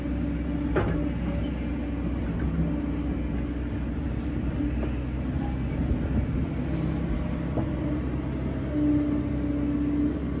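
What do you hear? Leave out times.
Hyundai hydraulic excavator's diesel engine running steadily under working load.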